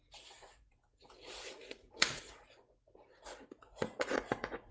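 Small cardboard shipping box being picked up and handled: cardboard brushing and scraping, a sharp knock about two seconds in, and a few light taps near the end.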